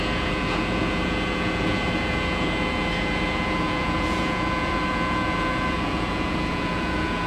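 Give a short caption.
Older MBTA Red Line subway car running through the tunnel: a steady rumble with whining tones from the running gear.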